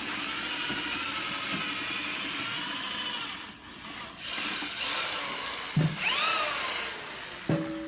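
Cordless drill spinning an ear of corn on its chuck while the cob is worked through a bucket-mounted corn cutter, the blades stripping off the kernels. The drill runs in two spells of a few seconds each with a short pause between them, and its whine falls away as it winds down. Two sharp knocks come near the end, the second with a brief ring.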